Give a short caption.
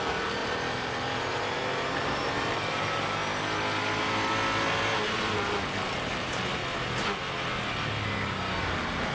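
Mosler Super GT race car's V8 engine heard from on board at racing speed, with wind and road noise.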